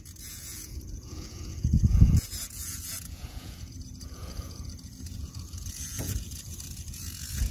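Fishing reel's drag buzzing in short spells as a hooked striped bass pulls out line, with low thumps about one and a half seconds in and again near the end.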